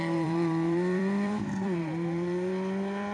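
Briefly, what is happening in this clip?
Peugeot 106 rally car's four-cylinder engine coming into and out of a hairpin.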